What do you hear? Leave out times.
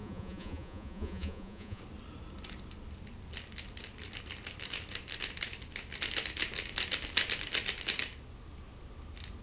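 Plastic 3x3 Rubik's cube being turned with fingertricks, its layers clicking: a few scattered turns.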